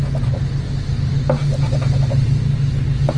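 A coin scratching the coating off a scratch-off lottery ticket in short strokes, over the steady low hum of a lawn mower engine running nearby.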